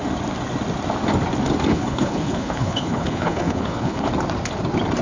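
Wind buffeting the microphone in a steady low rumble, with scattered faint clicks.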